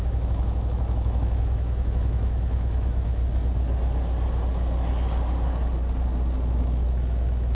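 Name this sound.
semi truck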